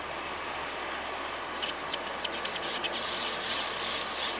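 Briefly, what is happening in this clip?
Automatic car wash heard from inside the car: a hiss of spray on the glass.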